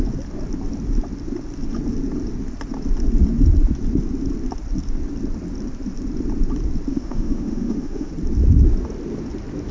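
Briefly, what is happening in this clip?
Muffled underwater rumble and sloshing of seawater against an underwater camera's housing, dull and bass-heavy, with scattered faint clicks.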